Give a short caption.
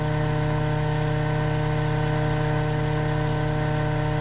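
A 200-watt stick blender (immersion blender) runs steadily with a constant motor whine, mixing soap oils and lye toward trace.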